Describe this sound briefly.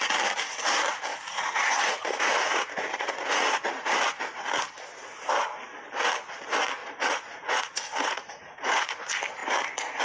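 Chewing a mouthful of frozen purple block ice coated in milk powder, close to the microphone.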